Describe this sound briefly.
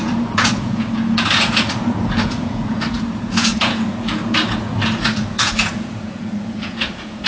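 Typing on a computer keyboard: keys clicking in irregular bursts, with a low steady hum underneath for most of the time.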